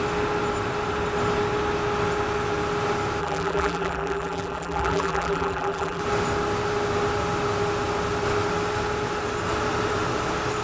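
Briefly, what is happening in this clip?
Bus heard from inside its cabin while driving: a steady engine and drivetrain hum with road noise.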